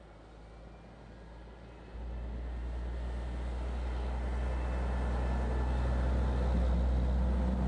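Snowplow dump truck's diesel engine drawing near and passing, growing steadily louder from about one and a half seconds in, with a rushing noise from its front blade pushing snow.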